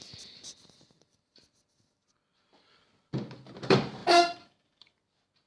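Microwave oven door being opened: sharp clacks of the latch and door about three seconds in, followed straight after by a brief pitched sound, the loudest moment.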